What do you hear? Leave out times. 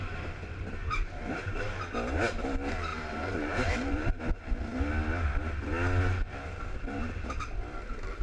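Dirt bike engine heard from on board, revving up and down over and over as it is ridden. A heavy low rumble runs underneath, and the sound cuts out briefly a few times.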